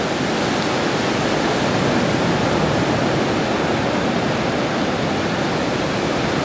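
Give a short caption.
Steady rush of sea water surging over a rocky reef shore, swelling slightly a couple of times.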